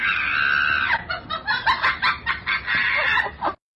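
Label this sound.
animal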